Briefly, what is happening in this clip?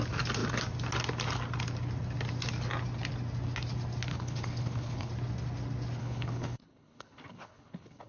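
Plastic broth pouch crinkling and rustling as it is handled, with many crackly clicks over a steady low hum.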